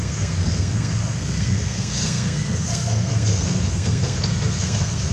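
A steady low rumble throughout, with a few faint short high chirps near the middle.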